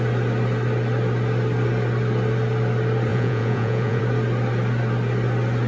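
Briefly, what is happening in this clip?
A steady, unchanging low hum with a faint hiss over it.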